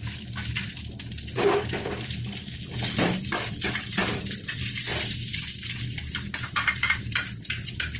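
Egg sizzling and crackling in a pool of hot oil in a wok while it is stirred with a ladle, a continuous hiss full of small pops.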